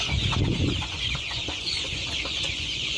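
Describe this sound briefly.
A large flock of young chickens peeping and clucking all at once in a dense, continuous high-pitched chatter.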